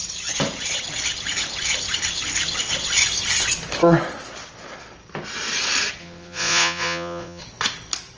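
Steel knife blade stroked over a whetstone: steady scraping for about four seconds. Then come several separate short swishes as the blade slices through a sheet of paper to test its sharpness.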